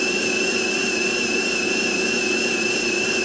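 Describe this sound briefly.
NOVETE VT-DH003 handheld vacuum cleaner running unattended, its motor giving a steady high whine over a lower hum.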